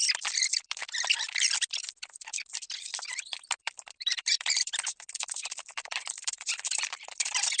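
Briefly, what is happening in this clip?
Coconuts being husked by hand on a pointed husking spike: irregular crackling and tearing of the fibrous husks as they are pried off.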